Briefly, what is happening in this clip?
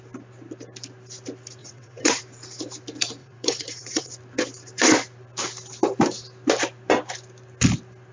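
A box of 2015-16 Premier hockey cards being opened by hand: scattered clicks and crackles of packaging.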